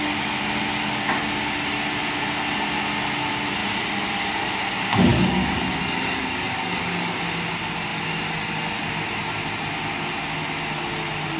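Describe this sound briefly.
Diesel engine of heavy construction machinery, a truck crane or excavator, running steadily.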